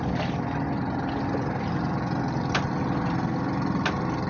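Small boat engine idling steadily with a low hum, with two sharp clicks, the second near the end.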